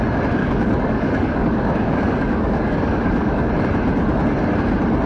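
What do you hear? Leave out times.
Trenitalia Frecciarossa high-speed train passing through the station at speed without stopping.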